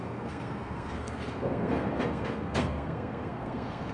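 Steady low rumble of city street traffic, with a few short knocks and clicks in the middle.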